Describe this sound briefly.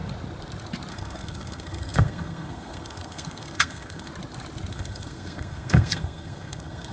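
Fishing boat's engine idling, a steady low hum, with about six sharp knocks or clicks scattered through it.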